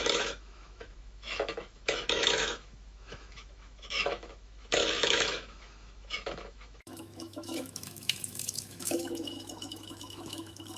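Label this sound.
metal bowl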